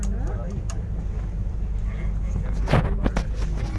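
Steady low hum inside an LHB AC chair car coach, with two sharp clicks close together about three seconds in.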